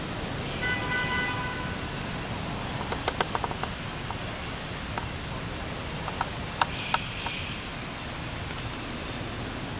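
Steady outdoor background hiss, like distant traffic, with a brief pitched toot about half a second in. A few sharp clicks come around three and a half seconds in and two more around six and a half seconds in.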